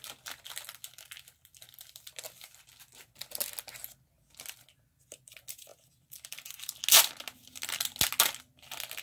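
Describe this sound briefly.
Plastic packaging crinkling and being torn open by hand in irregular bursts.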